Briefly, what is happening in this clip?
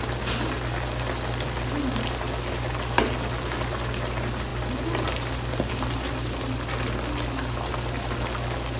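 Chicken sour soup simmering in a pan on a gas stove, a steady bubbling hiss over a low hum.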